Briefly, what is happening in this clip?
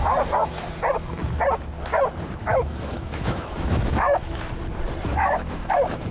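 Pig-hunting dogs barking at a wild boar they are holding at bay (a bail), in short separate barks at an uneven pace, about a dozen in all.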